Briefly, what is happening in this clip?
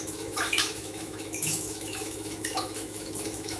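Water dripping and splashing, with many small irregular clicks and taps over a steady low hum.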